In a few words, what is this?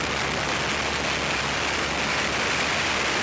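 wind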